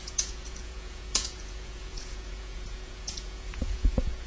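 A few faint, scattered clicks at a computer over a low room hum, then a couple of dull low thumps near the end.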